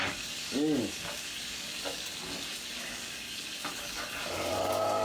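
Steaks frying in a skillet, a steady sizzle. About a quarter second in there is one sharp knock of a knife on a wooden cutting board, and a short vocal sound follows, with another brief hummed sound near the end.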